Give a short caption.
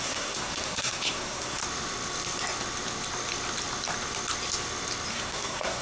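Spoon stirring thick mayonnaise-based tartar sauce in a small glass bowl, giving irregular light clicks and taps against the glass.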